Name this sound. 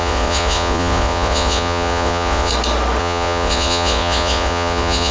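computer mouse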